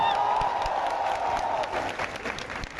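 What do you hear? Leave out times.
Large audience applauding.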